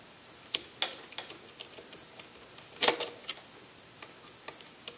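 Small metal clicks and taps of a screwdriver fitting and turning a screw in the action of a Beaumont 1871/88 rifle beside the closed bolt, with one louder click about three seconds in.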